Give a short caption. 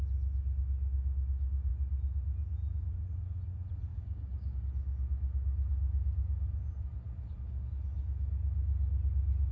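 Diesel freight train approaching over a low rumble.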